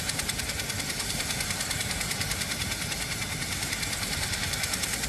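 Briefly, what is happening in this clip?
Twin-turbine military helicopter running on the ground with its four-blade main rotor turning: a steady turbine whine over the rotor and engine noise.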